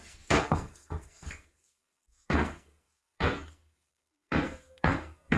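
Basketball being dribbled on a carpeted floor: a run of quick bounces, then a slower stretch with two lone bounces about a second apart, then quick bouncing again.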